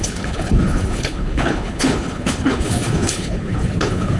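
A vehicle rumbling past, a steady low rumble with irregular clacks and knocks over it.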